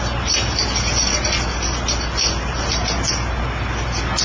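Metal stem of a dial thermometer scraping and clicking against sand and chert cobbles as it is pushed down into a heated turkey roaster. It makes a run of short, scratchy clicks, with a few sharper ones, over a steady low hum.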